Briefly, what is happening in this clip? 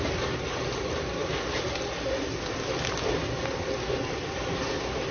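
Steady low background hum, with a few faint ticks from 1/16-inch fineline tape being pulled and pressed down in a flame layout.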